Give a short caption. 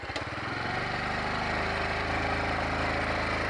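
Motorcycle engine running while riding along a rough gravel road, with road noise.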